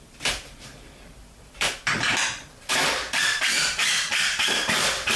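A few single knocks, then a screw being driven through the wall cabinet into the wall with a power driver. From about halfway through it goes as a run of sharp, repeated impacts, about four a second.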